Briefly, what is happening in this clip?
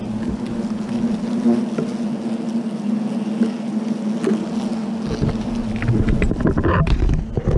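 European hornets swarming out of their nest in a tree hollow, buzzing close to the microphone in a steady drone: the colony stirred up by the nest treatment.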